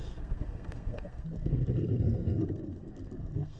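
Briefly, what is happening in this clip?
Underwater camera audio of a scuba diver's exhaled regulator bubbles gurgling and rushing.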